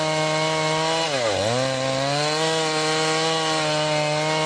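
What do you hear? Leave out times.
Stihl chainsaw running at high revs while ripping a large timber lengthwise into small square rafters.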